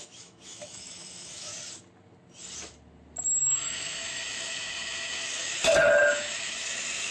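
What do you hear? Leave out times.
Antweight combat robot's belt-driven circular saw blade spinning at high speed with a high whine and grinding into a wooden board.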